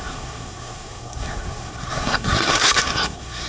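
Low wind rumble on the microphone, then a close rustling scrape that builds over about a second and peaks near the end, as the camera is handled and moved.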